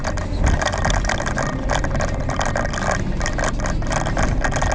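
Ford Transit van driving, heard from inside the cab: a steady engine and road rumble under constant, dense rattling and clattering of the cabin.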